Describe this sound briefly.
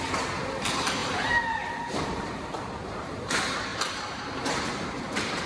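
Ice hockey play in a large echoing rink: a string of sharp knocks and thuds from puck and sticks against the boards, with a couple of short shouted calls.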